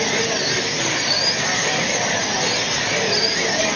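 Wing-class slot cars racing on a multi-lane track, their electric motors whining high, the pitch rising and falling over and over as the cars speed up and brake through the turns, over a steady hiss.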